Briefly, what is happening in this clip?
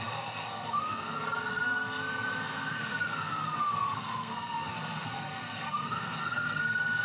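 Police car siren on its slow wail, heard from inside the patrol car.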